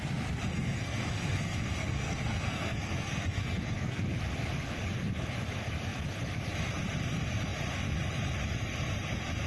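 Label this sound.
waterfall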